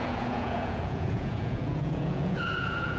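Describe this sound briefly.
Car engines running and revving in a covered car park, a loud steady din.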